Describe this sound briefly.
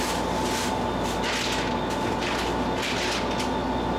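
Spice jars and containers being rummaged through on pantry shelves: a few light knocks and rustles, over a steady hum with a faint high whine.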